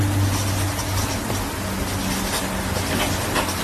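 Felt-tip marker writing on flip-chart paper: a few faint, short scratching strokes, over a low steady hum.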